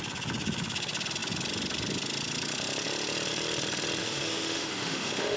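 Yamaha Jog scooter's 50 cc two-stroke single running, its pitch climbing a little partway through and then easing back.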